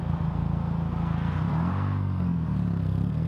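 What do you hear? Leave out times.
A modified Mk3 Volkswagen Golf's engine runs at steady low revs.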